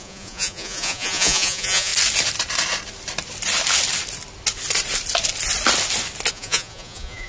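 Ferrocerium rod scraped to throw sparks onto a dry skeletonised 'ghost leaf' tinder bundle: a run of short rasping scrapes, with crinkling as the flash tinder catches and flares up.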